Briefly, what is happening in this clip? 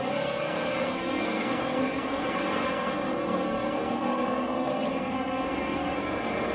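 Two V8 muscle cars, a Ford Mustang GT and a Chevrolet Camaro, idling on the drag strip's starting line while they creep forward to stage.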